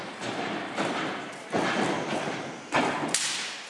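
A gymnast's hands and feet thudding on a sprung tumbling track during a run of back handsprings (flips) and whips. There are several sharp thuds roughly a second apart, the loudest near the end, each with a short echo.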